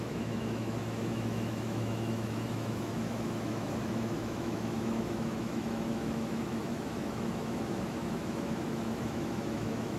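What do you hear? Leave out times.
New York City subway train running in the station: a steady rumble with a low hum and a faint high whine.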